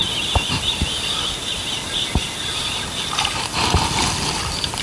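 Water lapping against the side of a small fishing boat, with four short light knocks spread through it.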